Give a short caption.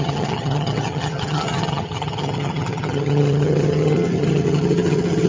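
Drag-racing pickup trucks' engines at the starting line.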